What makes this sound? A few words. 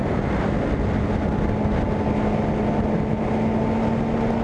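motorcycle engine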